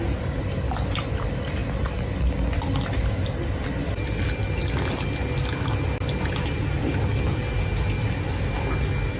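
Custard-powder paste poured into hot milk while a wooden spoon stirs it: faint liquid sloshing and drips with scattered light clicks of the spoon, over a low steady background rumble.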